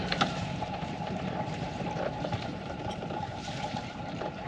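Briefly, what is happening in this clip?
Sailboat's inboard engine running steadily at low speed while mooring, with scattered sharp clicks and knocks of deck gear and lines.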